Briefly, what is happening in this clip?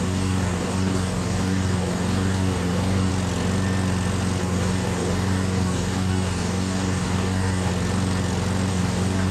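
Craftsman mower's 6.5 hp Briggs & Stratton Quantum single-cylinder engine running steadily at one constant speed, with no revving. It now runs after a loose carburetor plate that was letting in an air leak and a misrouted throttle cable were fixed.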